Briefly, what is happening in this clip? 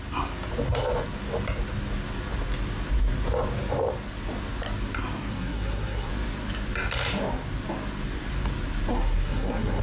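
Small metallic clicks and taps of steel tweezers and the open watch case being handled on a bench as a new button-cell battery is seated in the quartz movement.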